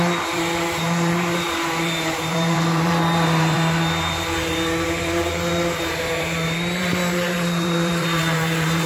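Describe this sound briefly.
Orbital sander with 80-grit paper running steadily against a western red cedar carving, a steady motor hum and high whine over the rasp of the paper on wood.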